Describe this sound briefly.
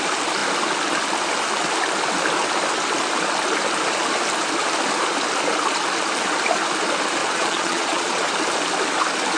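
Water running and splashing steadily as thin streams trickle and drip down a wet, mossy rock face.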